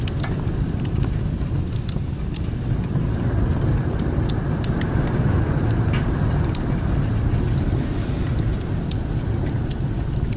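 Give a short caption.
Wood fire burning in a fireplace: a steady low rumble of the flames with scattered sharp crackles and pops from the burning logs.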